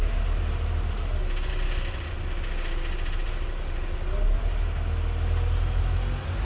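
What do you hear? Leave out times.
Double-decker bus engine running as the bus drives, a heavy low drone heard from the upper deck.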